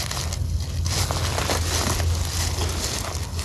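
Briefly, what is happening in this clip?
Dry fallen beech leaves rustling and crinkling in quick little crackles as a hand works through the litter and pulls up a porcini mushroom.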